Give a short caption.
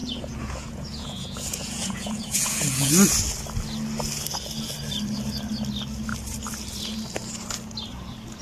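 Soup boiling in a cast-iron cauldron over a wood fire, with faint crackles and bubbling over a steady low hum.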